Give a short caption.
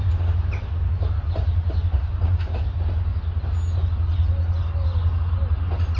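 A steady low rumble throughout, with faint bird calls and chirps over it.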